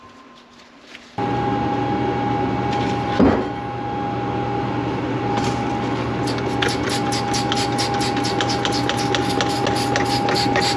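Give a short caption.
Polishing a snowmobile clutch part.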